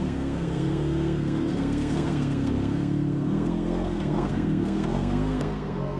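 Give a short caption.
Side-by-side UTV engine revving up and down as it climbs rock ledges.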